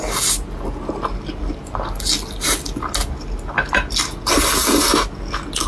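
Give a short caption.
A person slurping and chewing hot dry noodles (reganmian).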